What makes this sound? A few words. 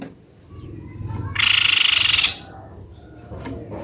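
babbler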